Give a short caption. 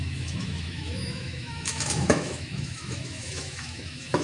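A ladle clinking and scraping against a metal cooking pot and a plate as curry is served.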